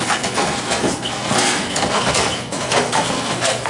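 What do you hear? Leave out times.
Light-contact kung fu sparring between two people: irregular quick slaps and taps of strikes and blocks, with footwork scuffing on the foam mats and brief squeaks.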